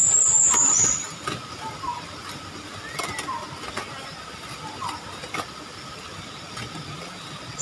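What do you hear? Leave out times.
Caged stripe-throated bulbul giving short, quiet bubbly call phrases.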